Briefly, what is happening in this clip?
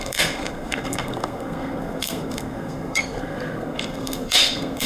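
Close-miked mukbang eating of snow crab legs and shrimp: chewing and biting with wet mouth sounds, scattered with sharp cracks and clicks.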